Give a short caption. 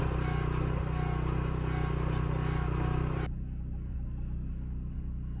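Steady engine running from a tractor-towed RV sewage pump-out rig.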